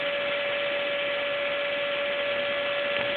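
A steady electrical hum: one even tone held throughout over a faint hiss.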